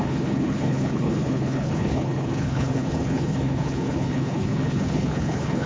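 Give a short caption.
A passenger shuttle boat's engine running steadily under way, a constant low drone with noise from the moving boat.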